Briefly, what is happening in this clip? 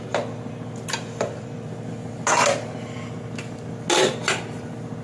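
A few sharp knocks and clinks of cookware as raw mutton pieces go into a pressure cooker pot and a steel plate of chopped vegetables is handled.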